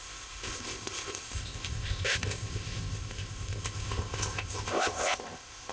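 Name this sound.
zipper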